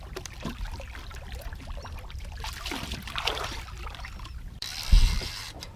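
Sea water splashing and sloshing as a hooked conger eel thrashes at the surface beside a small boat. About four and a half seconds in comes a brief rush of hiss with heavy low thumps, and another thump follows near the end.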